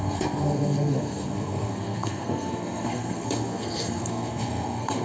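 Tennis ball struck by rackets in a baseline practice rally: four sharp pops, about one and a half to two seconds apart, the third the loudest.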